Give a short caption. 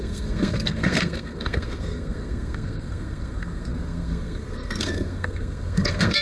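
Scattered knocks and metallic clinks of a steel floor jack, with a wooden board on its saddle, being handled and set under a pickup's lower control arm.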